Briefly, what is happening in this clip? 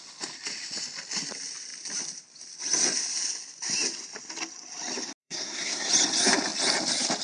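RC monster truck's Tekin Pro-4 4000kv brushless motor whining as it is throttled in bursts.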